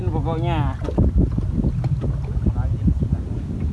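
Steady low rumble of a small boat running on choppy water, with wind buffeting the microphone in irregular low thumps. A voice calls out briefly in the first second.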